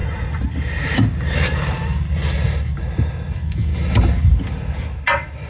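Scattered clicks and small metallic knocks of pliers working on a motorcycle's rear brake pedal and its return spring, the sharpest about three and a half and five seconds in, over a steady low hum.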